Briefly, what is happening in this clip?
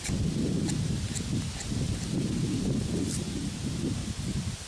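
Scraping strokes of a multi-tool's awl across wood, raising fuzz shavings.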